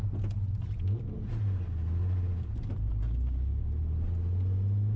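Car engine heard from inside the cabin, a low drone that rises and falls in pitch a few times as the driver works the throttle to get the car unstuck on ice.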